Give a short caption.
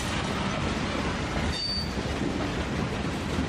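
Freight train of covered hopper cars rolling past at close range: a steady rumble and rattle of steel wheels on the rails, with short high wheel squeals now and then.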